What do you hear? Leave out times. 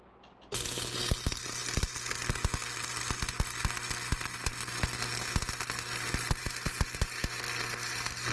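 AC stick welder (buzz box) arc crackling and sizzling with a steady electrical hum through two long welds.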